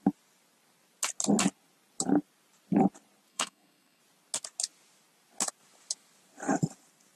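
Computer keyboard being typed on: about a dozen separate key clicks, unevenly spaced with short pauses between them.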